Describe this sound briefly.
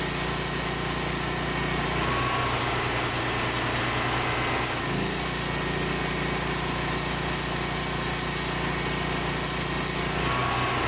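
Handheld pneumatic cutting tool running steadily as it cuts through a rusted sheet-metal rocker panel.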